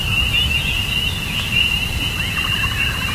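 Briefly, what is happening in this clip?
Night forest ambience: a steady, high-pitched cricket chorus trilling without a break.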